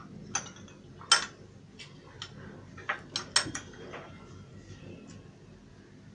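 A metal spoon knocking and clinking lightly against the pan at irregular intervals while ras malai balls are pushed aside in thickened milk. The loudest knock comes about a second in.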